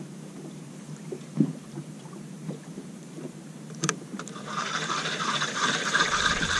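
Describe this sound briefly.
Soft water and wind noise with scattered light clicks of hands on the rod.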